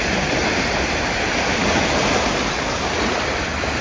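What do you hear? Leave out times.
Calm Black Sea surf: small waves breaking and washing up the shore.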